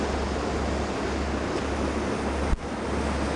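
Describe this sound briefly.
Wind buffeting the microphone over the steady wash of waves and surf.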